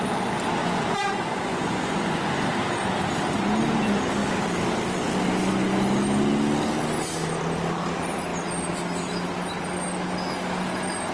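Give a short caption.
Heavy traffic labouring up a steep mountain hairpin: a large coach's diesel engine pulls under load, its pitch rising and falling as it climbs, with other engines and horn honks mixed in.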